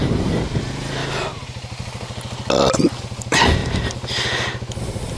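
Kawasaki KLX250's single-cylinder engine idling steadily, with two loud short bursts of noise about two and a half and three and a half seconds in.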